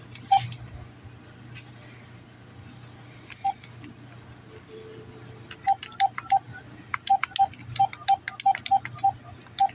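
A phone number being dialled on a keypad: short single beeps, a few spaced out and then a quick irregular run of about a dozen, with faint taps. Near the end comes a steady two-second ringback tone as the call rings through.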